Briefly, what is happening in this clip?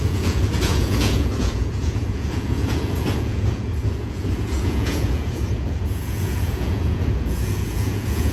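Freight train's hopper cars rolling past close by: a steady low rumble with the wheels clacking irregularly over the rail joints.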